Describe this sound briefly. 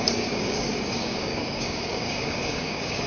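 Crickets calling as a steady, faint, high insect chorus.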